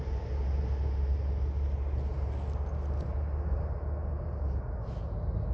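Steady low rumble of engine and road noise inside a moving Greyhound coach bus cruising at speed.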